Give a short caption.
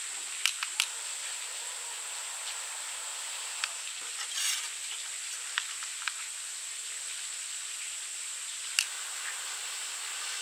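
Steady high-pitched outdoor hiss with scattered small clicks.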